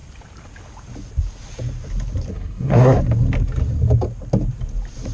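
Handling noise aboard a plastic fishing kayak: irregular knocks and bumps against the hull and seat, with a louder rustling burst about three seconds in and a sharp knock near the end.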